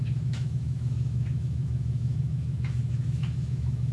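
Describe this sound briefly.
Classroom room tone: a steady low hum, with faint scattered clicks and rustles over it.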